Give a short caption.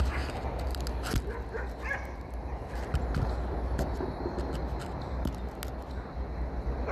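Dogs fighting some way off, with a few short barks and yelps.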